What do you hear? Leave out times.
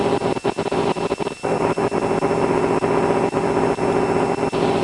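Vehicle engine idling, a steady drone, with scattered short clicks and crackles over it.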